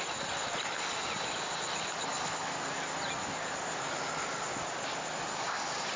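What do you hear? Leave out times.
Steady outdoor background hiss with a faint, high, fast-pulsing insect trill.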